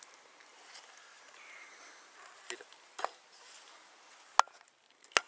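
Sharp knocks of a wooden baton striking the spine of a golok machete set in a log, batonning to split it for firewood: a few separate strikes in the second half, the last two the loudest.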